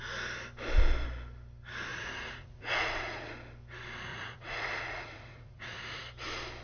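Kussmaul breathing: a person taking deep, rapid breaths, a full inhalation then a full exhalation, a rush of air about every second without pause. This is the breathing of acidosis such as diabetic ketoacidosis. A low thump about half a second in, over a faint steady hum.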